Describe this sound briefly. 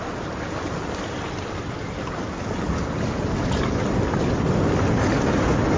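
Ocean surf.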